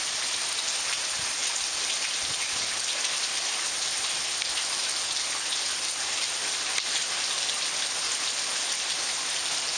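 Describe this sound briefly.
Heavy rain pouring down steadily onto a street and lawns: a dense, even hiss of downpour.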